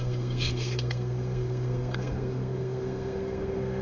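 A boat's motor running with a steady, even low hum. A few short, faint high ticks sound about a second in.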